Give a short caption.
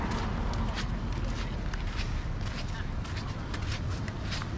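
Street ambience: passersby talking over a steady rumble of road traffic, with scattered footsteps and light ticks.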